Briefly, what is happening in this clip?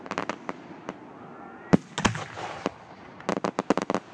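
Aerial firework shells bursting.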